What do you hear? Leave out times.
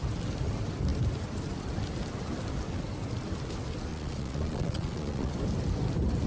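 Steady rain with rolling thunder.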